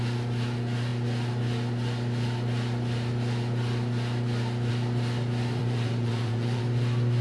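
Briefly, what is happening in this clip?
Drum coffee roaster running: a loud, steady low hum from its motor and fan with a rapid, regular scraping swish as the drum turns.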